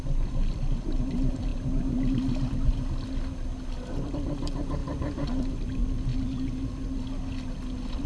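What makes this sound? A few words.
wind and waves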